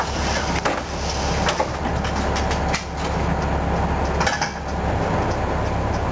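1972 Flxible New Look transit bus's diesel engine idling, heard from inside the bus as a steady low drone. A few sharp knocks and rattles come from the bus body, about once a second or so.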